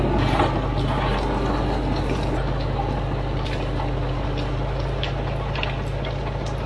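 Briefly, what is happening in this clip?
Caterpillar D4 7U crawler bulldozer's four-cylinder diesel engine running steadily under load as it pushes through gorse, with brush cracking and snapping.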